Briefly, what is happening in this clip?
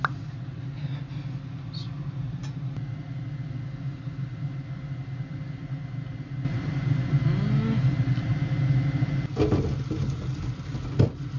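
A steady low hum throughout.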